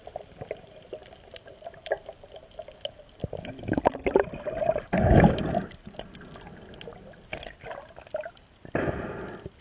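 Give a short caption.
Underwater sound picked up through a GoPro's waterproof housing.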